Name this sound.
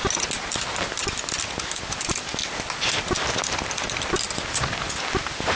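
wrench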